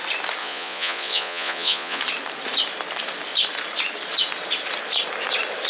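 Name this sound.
bird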